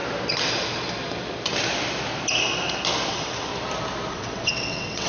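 Badminton rackets hitting a shuttlecock in a rally: about six sharp hits, a second or less apart, echoing in a large hall. Two brief high squeaks of shoes on the court floor come with the hits, a little over halfway through and near the end.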